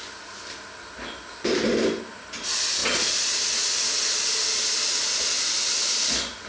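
A loud knock, then a steady high hiss lasting about four seconds that starts and stops abruptly.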